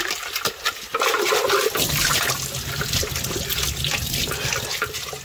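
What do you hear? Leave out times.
Water running from a kitchen tap into a plastic mixer-grinder jar as it is rinsed by hand.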